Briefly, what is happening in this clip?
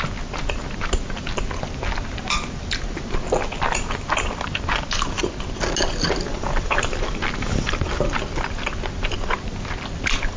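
Close-miked chewing and biting of jajangmyeon with thick Chinese glass noodles, pork and chopped green chili peppers.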